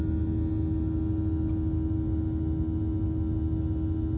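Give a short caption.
Cabin sound of a Boeing 737-700's CFM56 turbofan engines at takeoff thrust as the jet lifts off and climbs away. A steady, loud rush of engine and air noise with a strong steady hum over it.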